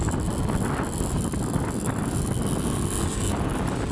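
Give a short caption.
Motorcycle engines running on the move, with steady wind rush.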